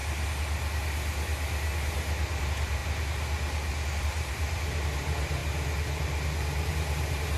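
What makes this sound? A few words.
diesel train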